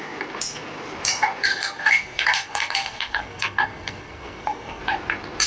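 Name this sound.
milling machine table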